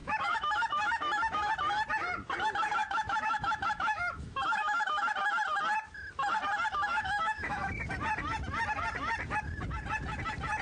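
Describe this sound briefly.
Loud, rapid goose honking and clucking, kept up almost without a break.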